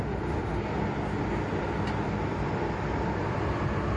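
Inside an MTR M-Train (Metro-Cammell electric multiple unit) running through an underground tunnel: a steady, loud rumble of wheels on rail with a low hum.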